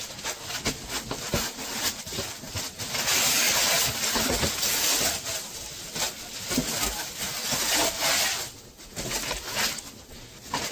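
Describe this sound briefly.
Plastic wrapping and a cardboard shipping carton rustling and crinkling as packed parts are lifted out, with scattered knocks and taps.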